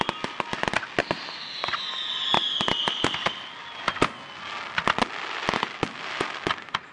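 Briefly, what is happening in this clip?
Aerial fireworks display: rapid bangs and pops of shells bursting.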